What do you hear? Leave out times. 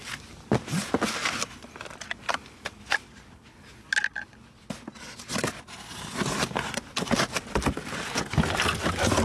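Split firewood sticks knocking and clattering against each other and against a thin folding metal wood stove as they are handled and stacked: a long run of sharp irregular clicks and knocks.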